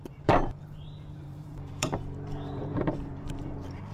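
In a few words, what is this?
cooler lid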